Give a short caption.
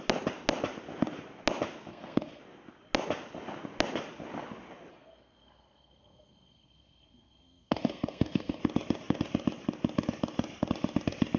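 Thunder Dragon 107-shot single-ignition firework cake firing.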